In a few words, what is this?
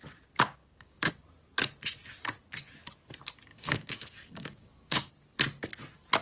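slime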